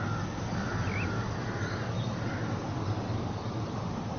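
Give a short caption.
Outdoor waterside ambience: birds call now and then over a steady low rumble.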